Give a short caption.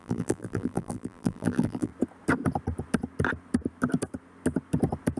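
Typing on a computer keyboard.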